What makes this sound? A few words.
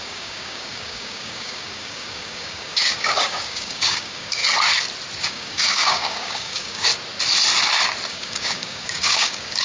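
trowel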